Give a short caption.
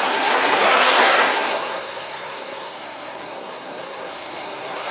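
Ocean surf.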